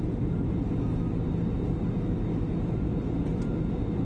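Steady low rumble of an airliner's jet engines and rushing airflow, heard inside the cabin in flight.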